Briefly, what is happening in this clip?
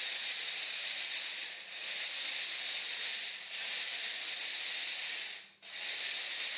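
Gesture-controlled 4WD twisting RC stunt car's electric motors and gearboxes whirring as it drives and spins on a hard floor: a steady high hiss-like whir that cuts out briefly a few times.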